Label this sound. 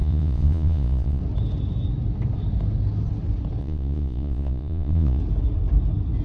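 car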